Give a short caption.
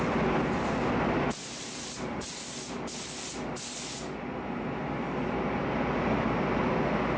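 Gravity-feed paint spray gun spraying red base coat onto a spray-out card.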